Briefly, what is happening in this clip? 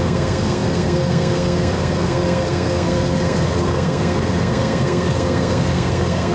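105X rice combine harvester's diesel engine and machinery running steadily under load, a loud even drone with no change in speed.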